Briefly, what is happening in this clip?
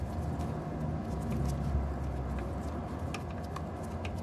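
Scattered light metallic clicks and ticks of a hex key turning out the mounting screws of an electric scooter's rear brake caliper.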